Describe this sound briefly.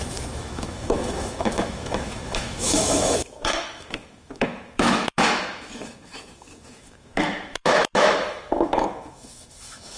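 Light wooden clicks and taps as walnut strips are pressed into a lattice grate.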